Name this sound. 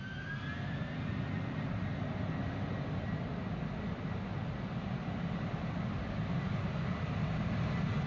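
jet engine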